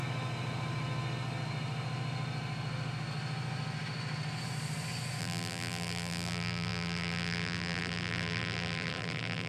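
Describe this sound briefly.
Class 68 diesel-electric locomotive's Caterpillar V16 engine under power as it accelerates away, a steady low drone with a thin whine that rises slowly in pitch.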